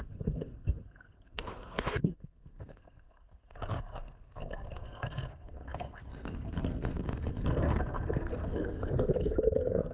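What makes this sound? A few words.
water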